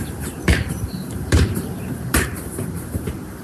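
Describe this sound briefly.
Football being kicked around on a garden lawn.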